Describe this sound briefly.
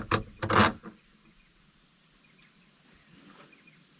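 Stainless steel bolts, nuts and a hand tool clinking and rattling as a stainless flat bracket is bolted on by hand.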